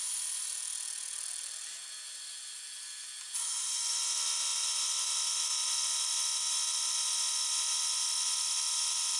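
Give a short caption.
Milling machine face mill cutting across a vise body casting, a steady high-pitched whine from the inserts in the cut.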